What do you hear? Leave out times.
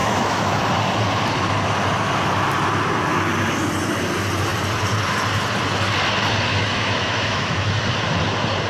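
Boeing 777-300ER's twin GE90-115B turbofan engines running at taxi power as the airliner rolls slowly and turns, a steady loud jet engine noise.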